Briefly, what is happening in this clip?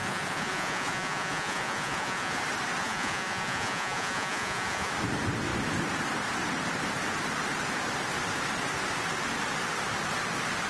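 Heavy rain pouring down steadily in a downpour.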